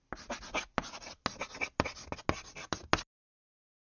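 Chalk writing on a chalkboard: a quick run of short scratchy strokes, about a dozen over roughly three seconds, that stops abruptly.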